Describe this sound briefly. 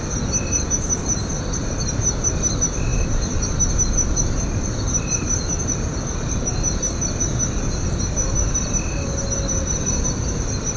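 Insects chirring: a steady, high, fast-pulsing trill that never breaks.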